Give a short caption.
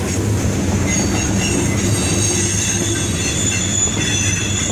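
Freight train cars, mostly covered hoppers, rolling past close by: a steady low rolling noise from the wheels on the rails, with the wheels squealing in high tones that come and go and shift in pitch.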